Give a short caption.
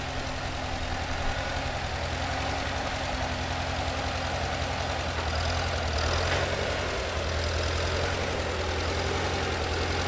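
An engine idling steadily with a fine regular low pulse.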